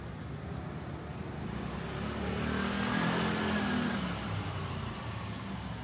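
A motor scooter passing close by and riding away, its engine growing louder to a peak about two and a half to three and a half seconds in, then fading.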